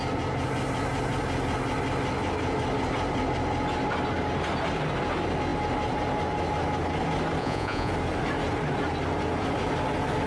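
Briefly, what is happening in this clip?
Two CC202-class diesel-electric locomotives hauling a tank-wagon train at walking pace, their engines running with a steady drone and a whine that slowly rises in pitch.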